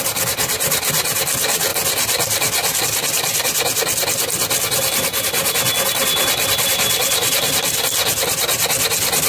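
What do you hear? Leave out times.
80-grit sandpaper rubbed by hand in fast strokes over a rusted steel car body panel, grinding the rust off.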